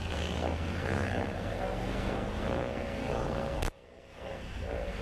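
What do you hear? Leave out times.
Motorcycles riding on a street.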